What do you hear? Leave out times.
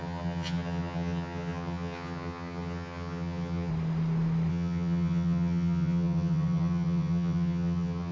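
An engine running steadily, a constant low hum that holds without change, with one sharp click early on.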